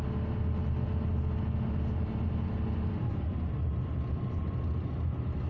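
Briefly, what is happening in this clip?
Cummins diesel engine of a 2010 MCI D4500 highway coach running under way, heard from inside the passenger cabin as a steady drone over road and tyre noise.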